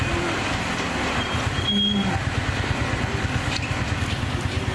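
Air from an electric fan buffeting the microphone: a steady, loud low rumble with a rapid flutter.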